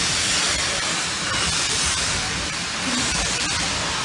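Steam locomotive at the head of the train hissing with escaping steam as the train pulls away, a steady hiss.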